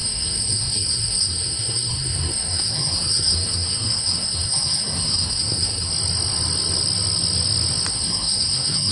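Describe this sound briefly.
Steady chorus of crickets trilling continuously at several high pitches.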